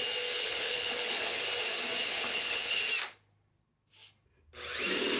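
Handheld electric drill boring handle holes through a plywood drawer front, its motor running at a steady whine. It stops about two and a half seconds in, and after a second and a half of quiet it spins up again.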